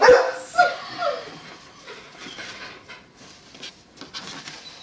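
A dog barks once, loudly, just after the start, then gives a short whine that falls in pitch. Faint rustling follows as paper is handled.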